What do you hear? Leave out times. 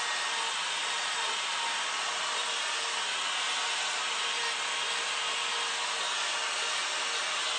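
Electric die grinder with a coarse Saburrtooth flame burr grinding a small wooden carving: a steady motor whine over the rasping hiss of the burr cutting wood.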